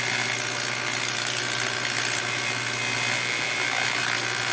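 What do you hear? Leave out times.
TIG welding arc buzzing steadily while a fuel-pump bracket is welded.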